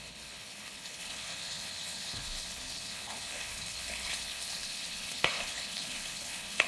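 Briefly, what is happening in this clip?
Chayote stir-fry sizzling steadily in a kadai, with a spatula scraping and clicking against the pan.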